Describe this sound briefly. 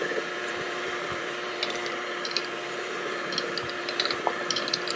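Electric hand mixer with dough hooks running steadily in a bowl, working flour into wet dough, with scattered light ticks.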